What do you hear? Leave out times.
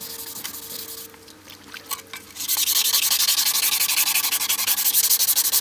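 An engine part being sanded or scrubbed.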